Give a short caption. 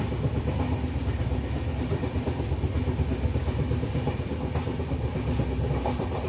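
A passenger train coach running at speed, heard from inside the coach.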